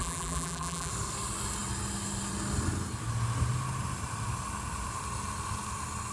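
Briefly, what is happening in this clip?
Water spraying from a garden hose nozzle set to its flat spray onto potted plants: a steady hiss of spray hitting soil and leaves, over a low steady hum.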